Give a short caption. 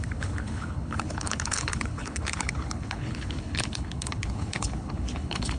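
Several cats eating dry cat food from a plate.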